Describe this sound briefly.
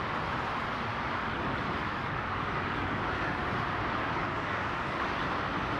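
Steady rushing jet aircraft noise on an airport apron, even and unbroken, with a faint hum beneath.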